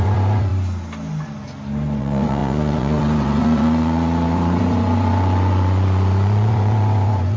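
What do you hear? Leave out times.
Cummins L10 inline-six diesel running through 6-inch straight pipes, pulling hard under load at about 36,500 lb gross.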